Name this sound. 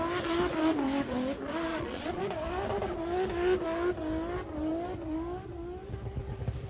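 drift car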